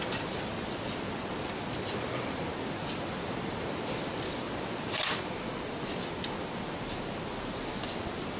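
Lego brick pistol being handled: one sharp plastic click about halfway through and a couple of faint ticks, over a steady hiss.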